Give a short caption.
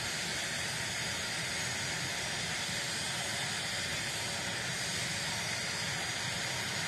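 An A-10 Thunderbolt II's twin turbofan engines in flight: a steady jet noise.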